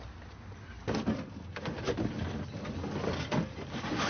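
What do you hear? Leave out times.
Flexible corrugated metal chimney liner being handled and stretched out by hand, its ridges scraping and crinkling in irregular bursts over a steady low hum.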